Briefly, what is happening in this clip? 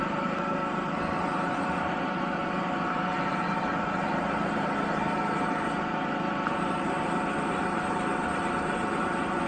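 Tormach CNC milling machine running steadily: a constant hum with several steady whining tones on top.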